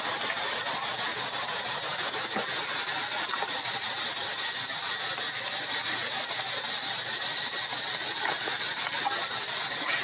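Forest insects chirping in an even rhythm, about five high chirps a second, over a steady high whine. A few sharp clicks sound over it, the clearest about two and a half seconds in.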